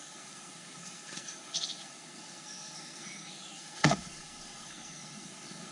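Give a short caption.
Great tit pecking and hopping about a wooden seed feeder full of sunflower seeds: sharp taps and knocks on the wood.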